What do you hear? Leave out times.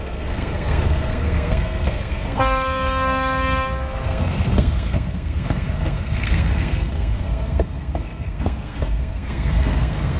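Loaded freight train hauled by ALCo RSD-16 and EMD G-12 diesel locomotives passing close by with a low diesel rumble.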